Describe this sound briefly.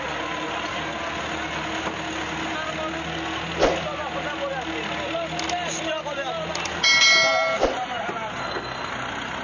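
A crowd of spectators talking and calling out.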